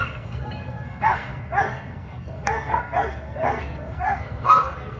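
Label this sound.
dog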